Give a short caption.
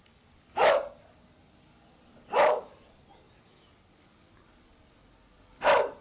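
Boxer dog barking three single loud barks.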